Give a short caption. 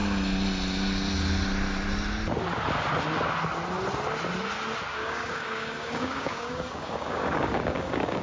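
Ford Falcon sedans drifting: engines revving up and down with tyres squealing and skidding.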